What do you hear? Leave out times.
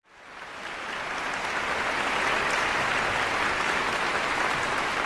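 Audience applauding.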